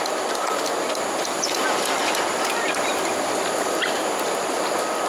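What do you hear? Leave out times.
Smooth-coated otters splashing in shallow water while feeding on a fish.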